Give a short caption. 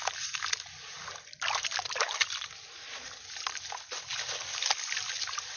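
Hands sloshing muddy water in a plastic tub and crumbling wet clumps of dirt into it, with irregular splashes, trickles and drips as water and crumbs fall back into the tub.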